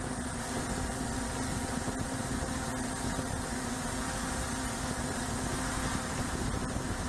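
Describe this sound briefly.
Motors and propellers of a radio-controlled aircraft, heard from its onboard camera.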